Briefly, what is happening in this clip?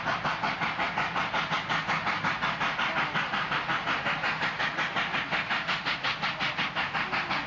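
NSW 59 class 2-8-2 steam locomotive working a passenger train, its exhaust chuffing in quick, even beats.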